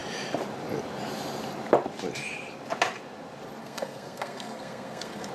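Handling sounds on a table: light rustling, then a few sharp knocks and clicks, the clearest about one and a half and two and a half seconds in, as plastic breeding containers are moved and set down.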